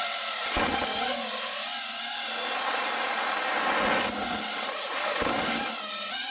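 DJI FPV drone's motors and propellers whining in flight, recorded up close from a camera on its frame, the pitch rising and falling with the throttle. Brief low rumbles of wind on the microphone come about half a second in and twice more later.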